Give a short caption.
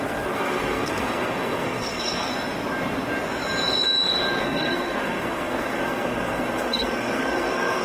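A Norfolk Southern freight train led by an EMD SD70ACe approaches from a distance, growing gradually louder, with steady high-pitched wheel squeal.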